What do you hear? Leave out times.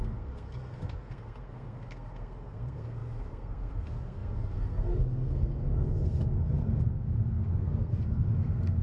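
Cabin noise of a 2018 Hyundai Azera on the move with its panoramic sunroof open.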